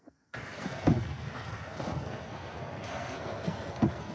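Surf breaking and rushing around a sit-on-top fishing kayak as it is paddled in through the waves, with wind buffeting the microphone; it starts abruptly about half a second in. Two heavier thumps, about a second in and near the end.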